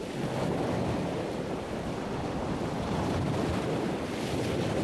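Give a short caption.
Ocean surf breaking on the beach.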